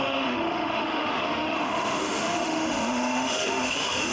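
Youth dirt bike's engine running hard on a trail, its pitch rising and falling several times as the rider works the throttle and gears.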